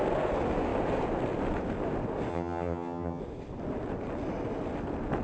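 Wind buffeting the camcorder's microphone: a low, rushing noise that eases a little about two-thirds of the way through.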